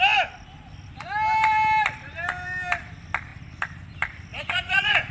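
People shouting long, high-pitched calls of encouragement at a sprinter during a 200 m run, four calls with short sharp ticks between them.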